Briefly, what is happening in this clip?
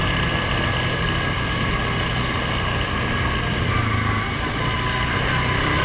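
Suzuki KingQuad 750 ATV engine running steadily at a cruise.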